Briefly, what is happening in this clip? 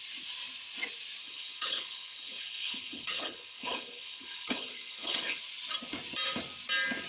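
Minced meat frying in hot oil in a metal pot, a steady sizzle.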